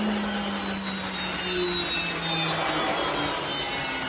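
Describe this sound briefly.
CNC router spindle milling a carbon steel plate.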